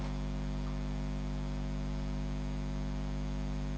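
Steady electrical mains hum with a faint hiss of static, unchanging throughout.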